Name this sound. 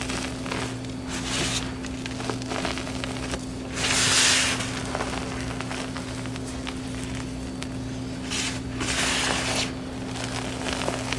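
powder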